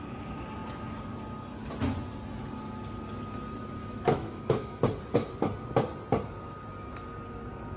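Kitchen clatter at an udon serving counter over a steady hum: one clack about one and a half seconds in, then a quick run of about seven sharp knocks, roughly three a second.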